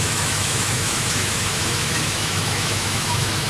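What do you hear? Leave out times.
Steady rushing of water with a low hum underneath, the running noise of a saltwater aquarium's pumps and water circulation.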